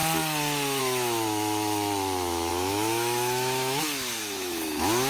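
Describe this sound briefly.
Partner P70 two-stroke chainsaw cutting through a log at full throttle. Its engine pitch sags each time the chain bites into the wood and rises again as the load comes off, over and over.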